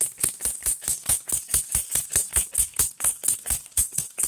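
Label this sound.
model engine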